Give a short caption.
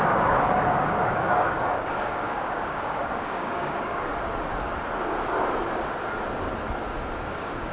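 Four-engine Boeing 747 jumbo jet on its takeoff roll at full takeoff thrust.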